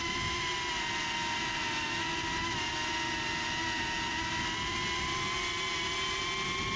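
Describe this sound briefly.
The brushless motors and ducted propellers of a GEPRC CineLog 35 cinewhoop FPV drone whine steadily, heard from the GoPro riding on the drone. The pitch creeps up slightly.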